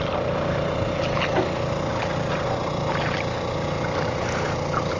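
Small boat's motor running steadily at cruising speed, an even hum with a constant drone.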